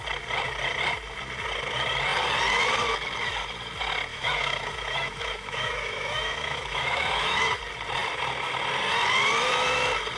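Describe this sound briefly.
RC truggy's motor, heard from on board as the car races, whining up in pitch again and again as it accelerates, with short drops in between.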